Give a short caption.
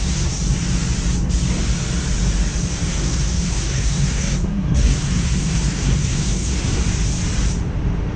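Gravity-feed spray gun spraying paint: a steady hiss of air and atomised paint that breaks off briefly several times as the trigger is released.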